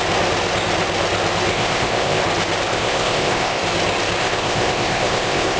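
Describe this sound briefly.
1941 John Deere B's two-cylinder gasoline engine running steadily just after being started, with an even, rhythmic exhaust beat.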